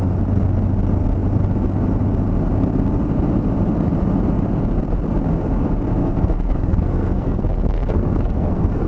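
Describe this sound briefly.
Steady low rumble of engine and road noise inside a moving vehicle's cabin, cruising without change.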